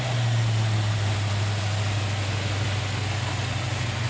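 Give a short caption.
The 450-horsepower V8 of a restored 1971 Chevrolet C-10 pickup idling steadily.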